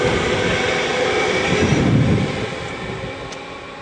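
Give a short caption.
NS Sprinter Light Train electric multiple unit pulling away and accelerating past.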